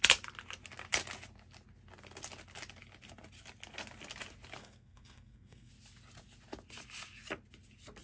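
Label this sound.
plastic bag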